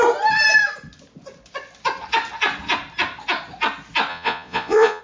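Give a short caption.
Small children's voices: a sudden loud scream.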